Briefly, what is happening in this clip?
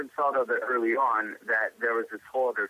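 Speech only: a voice talking steadily with short pauses, thin and narrow, with nothing in the high treble.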